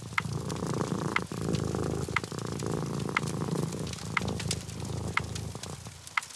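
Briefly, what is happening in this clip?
Domestic cat purring steadily.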